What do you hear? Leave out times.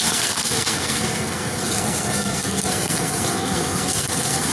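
Irregular rustling and crackling of leaves and twigs as macaques move through the branches and over dry leaf litter, over a steady outdoor hiss, with the crackles bunched in a few short spells.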